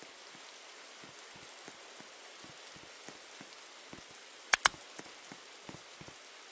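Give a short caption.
Rain pattering: a steady hiss with scattered small drop ticks.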